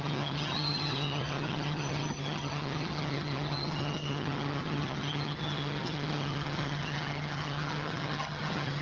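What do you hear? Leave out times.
Steady low engine drone with street noise that runs on without change.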